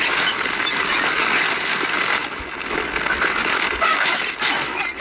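A film soundtrack played back four times fast: a dense, high-pitched jumble of noise with many quick clicks running through it.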